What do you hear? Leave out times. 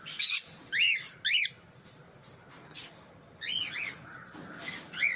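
Pet parrots squawking.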